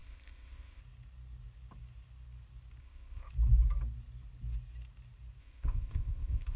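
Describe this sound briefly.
Knocks and thumps on a fishing boat as a crappie is hooked, swung aboard on a long spider-rig rod and handled.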